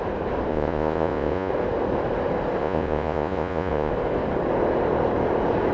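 Motorcycle riding at steady road speed: a steady engine hum under wind and road noise, getting slightly louder about four and a half seconds in.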